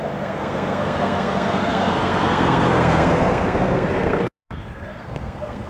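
A vehicle passing by: engine and road noise swell to their loudest about two and a half seconds in, then ease off before cutting out suddenly. A quieter street background follows, with a few faint chirps.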